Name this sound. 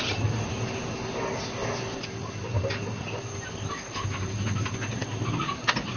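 ambient noise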